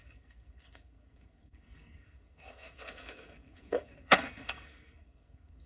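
Light rustling patter of vermiculite being sprinkled from a cup onto the potting soil of dill seedlings. Three sharp clicks of plastic nursery pots being set down and handled on a plastic tray come in the second half; the third is the loudest.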